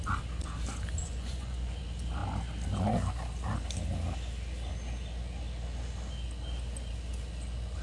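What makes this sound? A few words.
dog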